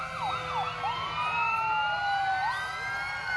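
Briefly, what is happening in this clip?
Several emergency-vehicle sirens sounding at once as a fire engine and an ambulance pass.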